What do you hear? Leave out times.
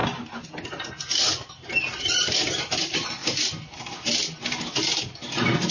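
Irregular clattering knocks, clicks and rattles of hand work on a car's damaged rear end: plastic trim and tail-light parts being pried and pulled off, and a steel bar with a chain worked against the rear bumper beam.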